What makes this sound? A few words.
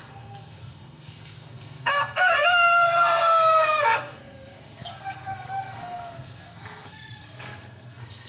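rooster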